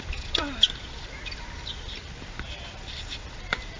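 Tennis rally sounds on an outdoor hard court: a few sharp knocks of the ball being struck by racquets and bouncing, the loudest about a second in and another near the end. A short squeal falling in pitch comes just before the first knock.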